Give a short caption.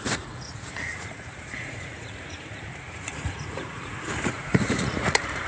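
Handheld phone recording's own sound.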